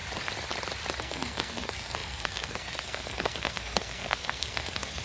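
Rain falling steadily, with many small, sharp drop ticks throughout.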